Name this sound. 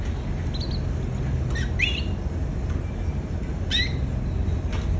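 canary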